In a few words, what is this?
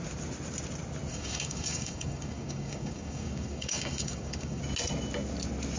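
pliers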